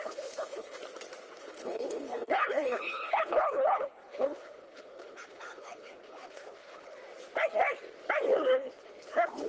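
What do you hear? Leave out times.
Dogs barking and yelping at a snake they are confronting.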